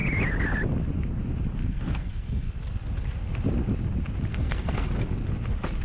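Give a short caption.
Wind rumbling on the microphone of a rider-worn camera during a mountain bike descent on a dirt trail, with the bike's frequent clatter and knocks over bumps and roots.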